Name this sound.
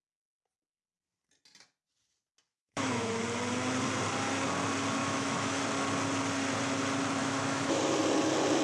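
blender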